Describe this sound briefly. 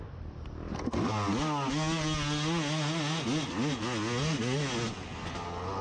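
Off-road motorcycle engine running at low revs with a few sharp knocks.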